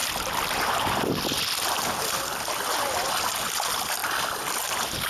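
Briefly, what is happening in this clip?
Wind gusting over the microphone and water splashing and lapping against a small sailing boat's hull as it moves, a continuous rushing noise broken by irregular gusts and splashes.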